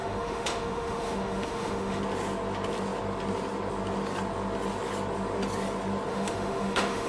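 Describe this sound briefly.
Steady hum of a rolled-ice-cream cold plate machine's refrigeration unit, several constant tones, with a handful of sharp clicks as steel spatulas tap and scrape on the frozen steel plate.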